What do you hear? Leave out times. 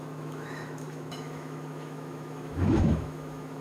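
Steady electrical hum of an induction hob heating a pot of water.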